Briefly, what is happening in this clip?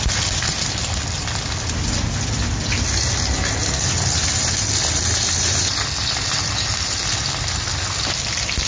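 Small whole fish shallow-frying in hot oil in a pan.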